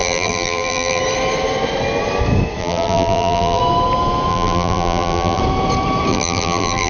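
Indoor rental go-kart driving at speed, heard onboard: a steady motor whine that climbs gently in pitch as the kart accelerates down the straight, then drops off near the end as it lifts for the corner, over constant tyre and chassis rumble. A low thump about two seconds in.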